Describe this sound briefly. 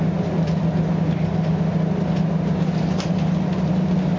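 Inside a moving city bus: the diesel engine's steady low drone with tyre and road noise.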